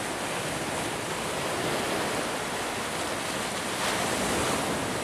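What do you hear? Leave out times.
Sea surf breaking and washing among rocks along the shore.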